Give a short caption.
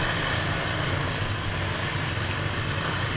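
Off-road vehicle engine running steadily while riding, heard from on board.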